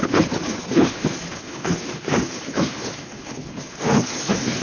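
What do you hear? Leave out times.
The layered paper envelope of a large yellow hornet (Vespa simillima) nest being cut with a blade and torn apart by hand: a dense, continuous crackling and crunching of dry papery layers.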